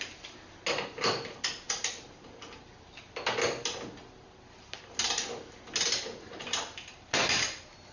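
Socket ratchet clicking in short bursts as a suspension bolt on a Trailblazer's front strut assembly is worked loose, in clusters of quick strokes with pauses between.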